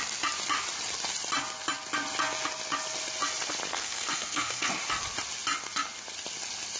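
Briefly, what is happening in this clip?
Sausage browning and sizzling on a hot steel plow-disc cooker, a steady sizzle throughout.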